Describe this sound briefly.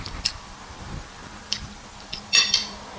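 Close-miked eating sounds: a run of about a dozen short, sharp wet clicks and smacks from chewing with the mouth closed.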